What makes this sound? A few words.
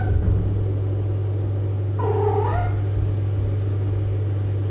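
cat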